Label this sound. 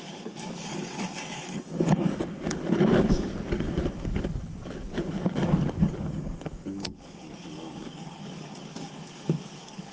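microphone noise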